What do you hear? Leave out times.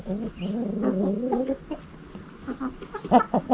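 Backyard chickens clucking.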